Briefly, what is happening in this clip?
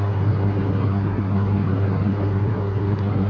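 Steady, unbroken background rumble with a strong low hum, at a constant level throughout.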